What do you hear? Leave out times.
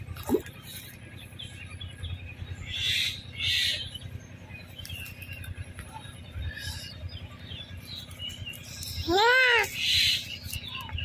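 Birds chirping.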